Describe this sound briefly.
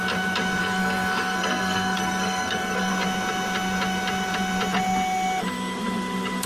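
Stepper motors of a homebuilt Prusa i3 3D printer driving its axes during a G28 auto-home.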